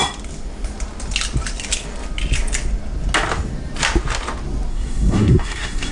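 Fresh chicken eggs being cracked open, several sharp shell cracks spread about a second apart.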